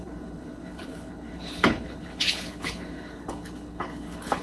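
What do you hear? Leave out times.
Scattered light clicks and knocks of serving utensils against a glass baking dish and glass plate as a portion of baked pasta is lifted out.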